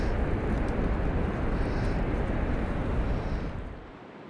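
Wind buffeting an action camera's microphone: a loud, ragged low rumble that drops to a quieter steady hiss about four seconds in.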